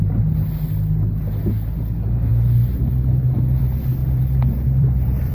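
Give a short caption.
Outboard motor of an inflatable boat running at a steady low speed, with wind buffeting the microphone and water noise.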